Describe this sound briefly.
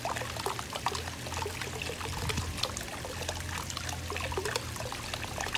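Water from a weeping-wall fountain running down its stepped cement ledges. It makes a steady trickling and splashing, with many small drops falling from ledge to ledge.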